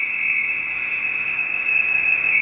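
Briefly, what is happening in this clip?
Cricket-like insect chirping in a steady, fast-pulsing trill that fades in from silence and grows louder throughout.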